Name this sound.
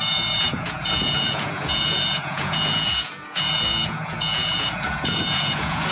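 forklift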